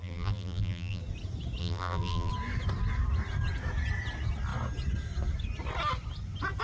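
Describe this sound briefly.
A Silver Phoenix game cross hen clucking softly and her chicks peeping while they peck at scattered corn, with frequent short calls and small pecking clicks over a low rumble.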